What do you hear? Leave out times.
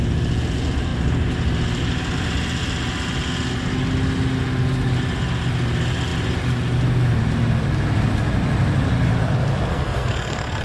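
Toyota LandCruiser 70 Series ute's engine running as the truck drives slowly along a dirt track and pulls up. The engine note wavers slightly as the throttle changes.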